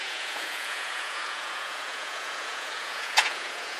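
Steady rushing hiss of wind over open snowy ground, broken by one sharp click a little over three seconds in.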